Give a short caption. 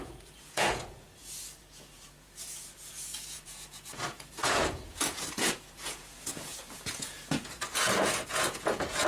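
Irregular wooden knocks and thumps as heavy oak beams are handled and the two halves of a keyed scarf joint are set together, with a few sharp louder knocks among lighter taps and scrapes.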